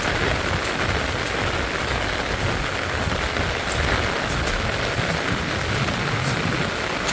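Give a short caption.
Heavy rain falling steadily, with many small close drop hits through a constant hiss.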